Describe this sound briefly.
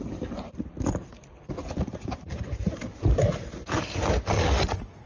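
Cardboard box being opened and unpacked: scraping at the tape and flaps.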